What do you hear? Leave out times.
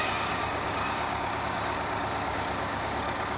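A cricket chirping steadily.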